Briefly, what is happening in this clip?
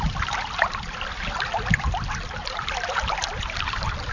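Dunajec river water rushing steadily.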